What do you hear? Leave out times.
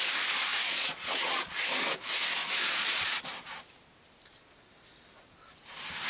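Cloth rubbing back and forth over a plastic dashboard in quick repeated strokes.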